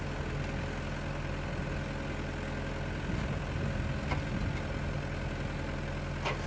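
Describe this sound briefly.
New Holland FB110.2 backhoe loader's diesel engine running steadily under load as its bucket pulls down a masonry wall. Knocks and clatter of breaking wall and falling rubble come through a few times.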